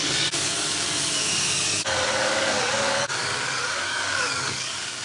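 Cordless drill running a hole saw through a wooden floor: a steady loud cutting noise with a motor whine that rises and sags as the saw loads up. The sound shifts abruptly a few times.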